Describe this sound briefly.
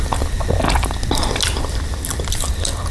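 Close-miked chewing and biting of crisp papad.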